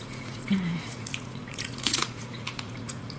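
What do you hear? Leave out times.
Close-miked eating: biting into and chewing crab, with many short, sharp crackling clicks and wet mouth sounds at irregular intervals. A steady low hum runs underneath.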